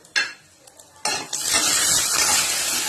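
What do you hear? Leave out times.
Cashews, raisins and pistachios sizzling in hot ghee in a metal kadai as a metal spoon stirs them.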